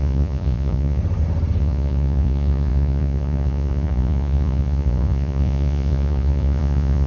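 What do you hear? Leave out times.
A sailboat's inboard engine running steadily under way, a low, even drone.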